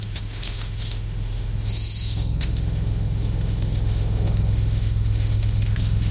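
Cat fur rubbing and brushing against the camera's microphone: scattered small clicks and two short hissy rustles, about two seconds in and near the end, over a low steady rumble that grows louder as the cat presses close.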